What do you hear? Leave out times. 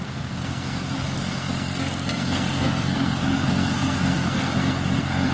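Ferrari Cobram 65 RS tractor's diesel engine running steadily while the tractor mows tall, uncut grass.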